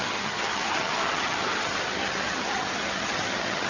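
Steady rushing noise of Inambakan Falls, a tall waterfall, without a break.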